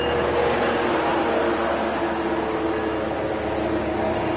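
Metrolink diesel passenger locomotive passing close by with its engine running steadily, followed by its bilevel coaches rolling past on the rails.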